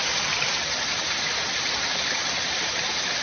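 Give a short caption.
Steady rushing of running water, the sound of a stream and waterfall.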